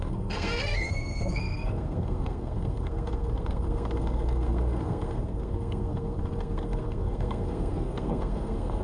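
Car moving slowly on a wet road, heard from inside the cabin: steady engine and tyre noise, with a short squeal rising in pitch about half a second in.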